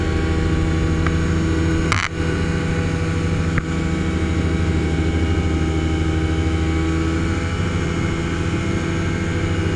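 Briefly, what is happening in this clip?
Ultralight aircraft's engine and propeller droning steadily in cruise flight, heard from inside the cockpit with wind hiss.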